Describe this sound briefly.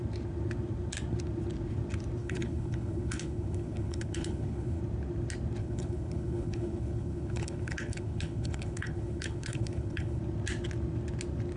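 Irregular small metallic clicks and scrapes of a steel lock pick probing inside a wafer-lock ignition cylinder, trying to hook the retaining wafer at the back that holds the cylinder in its housing. A steady low hum runs underneath.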